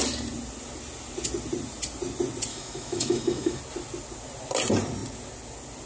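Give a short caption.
Small metal hand tools being handled on a jeweller's workbench: a few clicks and knocks.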